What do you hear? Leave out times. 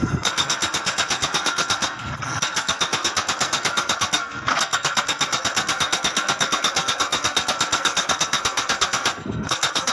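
HSSI-317 hydraulic post driver hammering a steel crash-barrier post into the ground.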